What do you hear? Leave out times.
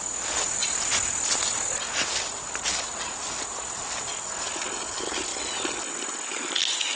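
Forest ambience.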